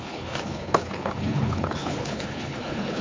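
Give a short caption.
Hard plastic pieces of a Play-Doh Cake Making Station clicking and tapping as they are handled and pressed into place.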